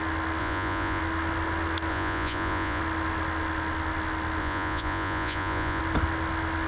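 Steady background hum and hiss of the recording setup, with a few faint, short mouse clicks, two of them in quick pairs, about two and about five seconds in.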